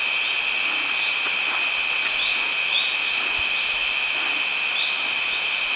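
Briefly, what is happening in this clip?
Night insect chorus: several insects trilling steadily at different pitches.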